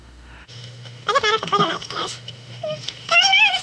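A child's high voice making two wordless, wavering vocal sounds, one about a second in and a louder one near the end, over a faint steady hum.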